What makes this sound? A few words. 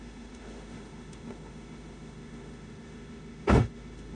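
car door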